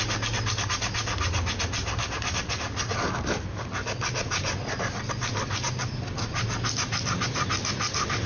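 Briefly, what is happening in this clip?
Small square of sandpaper rubbed by hand along a rusted steel sewing-scissor blade, scraping the rust off.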